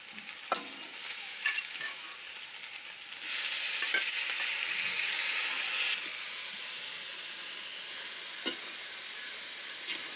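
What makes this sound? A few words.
frying food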